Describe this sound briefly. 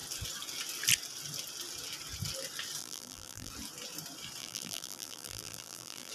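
Pasta sizzling in a frying pan over the flame, with the clicks and scrapes of a spatula stirring it against the pan.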